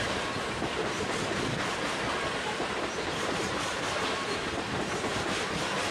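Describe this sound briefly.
Loaded BNSF coal train's freight cars rolling steadily past, the wheels clicking rhythmically over the rail joints under a continuous rumble, with faint steady ringing tones from the wheels and rails.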